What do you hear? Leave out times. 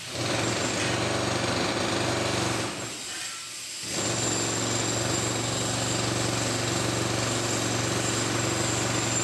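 Angle grinder cutting steel bar, its disc grinding continuously into the metal.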